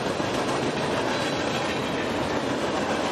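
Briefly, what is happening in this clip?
Freight train cars rolling past, their wheels clacking steadily over the rail joints.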